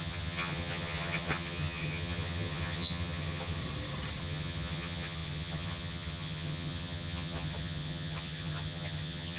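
Steady high-pitched insect drone over a low outdoor rumble, with one brief, sharp, high sound about two and a half seconds in.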